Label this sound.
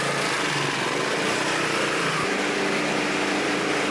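scooter engine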